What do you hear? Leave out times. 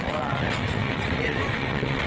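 A moving passenger train heard from inside the coach: a steady rumble with the clatter of wheels on rail joints.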